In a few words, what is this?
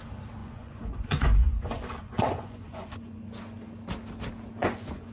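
door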